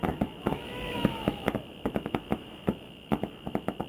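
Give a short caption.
Fireworks display going off in many irregular bangs and crackles, one after another, with no let-up.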